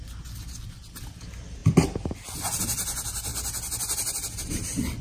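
A container of fine white powder being shaken rapidly to sprinkle it over diced melon in a worm bin: a quick, even, rhythmic hissing rattle of about ten shakes a second, after a sharp knock about two seconds in.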